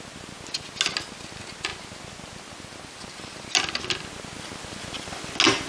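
A few light, sparse clicks and taps from handling small parts: a Naze32 flight controller board being pressed down onto nylon screws and spacers on a carbon-fibre drone frame. The sharpest click comes near the end.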